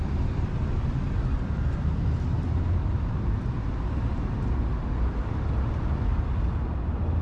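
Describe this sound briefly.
Street traffic noise from buses and cars on the road beside the sidewalk, steady and continuous, heaviest in the low range.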